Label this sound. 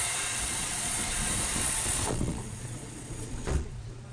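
train air system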